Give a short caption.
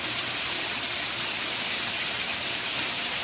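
Water pouring in a sheet from a filter outlet into a koi pond: a steady, unbroken splashing rush.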